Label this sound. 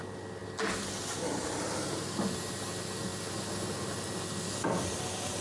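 cookware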